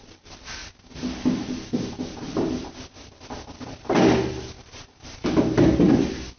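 Whiteboard eraser rubbing over a whiteboard in irregular strokes, wiping off marker, with a sharp, louder knock about three and a half seconds in.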